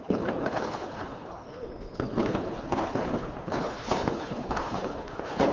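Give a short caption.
Consumer fireworks and firecrackers going off all around.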